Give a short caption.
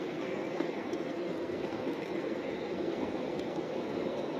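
Ride-on 7 1/2 inch gauge miniature train running along its track: a steady rumble of the wheels on the rails, with faint clicks scattered through it.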